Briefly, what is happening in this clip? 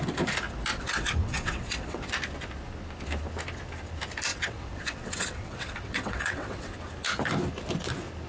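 Hands handling and fitting the blue plastic housing parts of a desoldering gun on a wooden board: scattered clicks, taps and knocks.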